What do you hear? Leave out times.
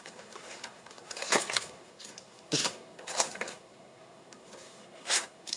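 Unboxing handling noise: plastic-bagged wrist rests and a cardboard box being handled.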